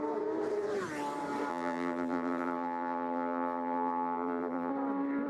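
Race motorcycle engines running at high revs. About half a second in, one bike passes close at speed with a rush of noise and its note dropping in pitch.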